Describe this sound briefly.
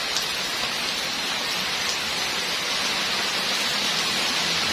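Pouring rain falling on brick paving and parked cars: a dense, steady hiss without a break.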